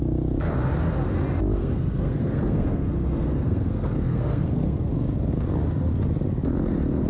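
Dirt bike engine running hard and revving, heard from close up on the bike, cut in short clips that change abruptly about once a second.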